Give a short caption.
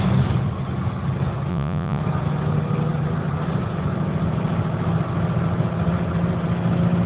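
Engine drone and road noise heard from inside a moving vehicle: a steady low hum that holds an even pitch throughout.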